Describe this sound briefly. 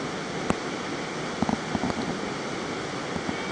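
Rushing water of a small mountain-gorge waterfall and torrent.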